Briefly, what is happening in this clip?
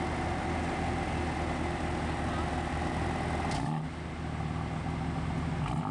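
A car engine idling steadily with a deep, even hum.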